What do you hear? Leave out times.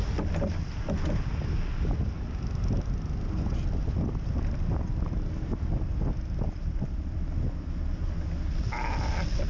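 Wind noise on the microphone and tyres running over a slushy, snow-covered road as a cargo bike is ridden, with many small knocks and rattles as the bike goes over bumps.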